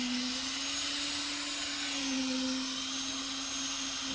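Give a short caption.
Handheld electric concrete needle vibrator running in wet slab concrete: a steady motor hum whose pitch dips and recovers several times, over a hiss.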